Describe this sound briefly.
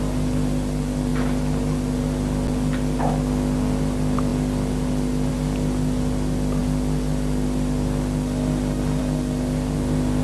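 Steady electrical hum made of several fixed tones over a faint hiss, the mains buzz on an old analogue video recording's sound track.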